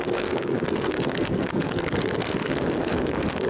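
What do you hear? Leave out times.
Triumph Sprint ST 1050's three-cylinder engine running at a steady cruise, heavily mixed with wind rushing over the microphone.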